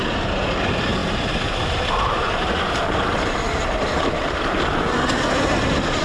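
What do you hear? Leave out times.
Talaria Sting electric dirt bike's motor whining, its pitch rising and falling with the throttle, over a steady low rumble.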